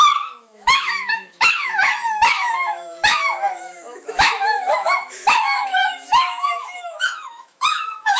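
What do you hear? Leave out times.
Pug howling.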